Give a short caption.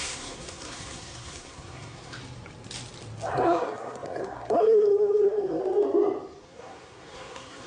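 An animal's drawn-out howling calls, three of them.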